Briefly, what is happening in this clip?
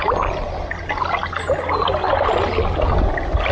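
Shallow river water splashing and trickling in an irregular spatter as an angler wades a few steps through it.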